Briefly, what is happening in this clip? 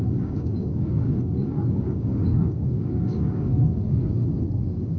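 Steady low rumble of a Yutong Nova coach cruising on the highway, heard from inside the cabin: engine and road noise, even throughout.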